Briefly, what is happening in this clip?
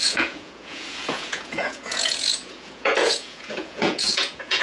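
Irregular clinks, knocks and scrapes of metal parts being handled and fitted onto the stainless-steel drum of a Vevor chicken plucker during assembly.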